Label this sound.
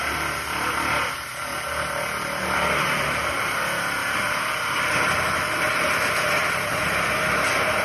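power tool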